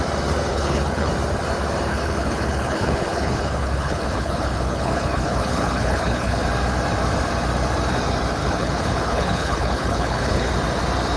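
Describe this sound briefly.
Engines of tracked farm machines, rice-carrying crawlers and a Kubota crawler combine harvester, running steadily as they travel along a road.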